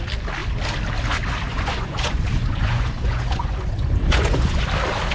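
Fishing boat's engine running steadily at sea, with wind on the microphone and repeated short splashes or gusts of hiss.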